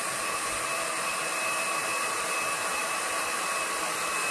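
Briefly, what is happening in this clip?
Black & Decker heat gun running steadily, its fan blowing hot air with a constant high whine to melt the wax cappings off a honeycomb frame.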